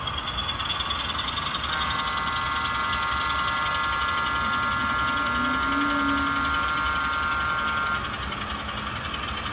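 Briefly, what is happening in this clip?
Sound-equipped N-scale diesel switcher running as it moves, its engine sound playing from a small speaker.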